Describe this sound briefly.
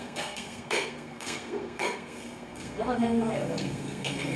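Metal spoons and forks clinking and scraping on ceramic plates as people eat.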